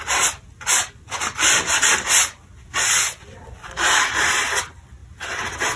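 Folded paper towel rubbing and dabbing across wet paint on rough Arches 140 lb watercolour paper, in a series of short, irregular scratchy strokes, a few of them longer, as it blots and lifts paint to texture the foreground.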